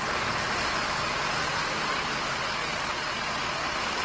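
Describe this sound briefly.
Fire engines' diesel engines running as the trucks roll slowly past: a steady, even rumble and hiss.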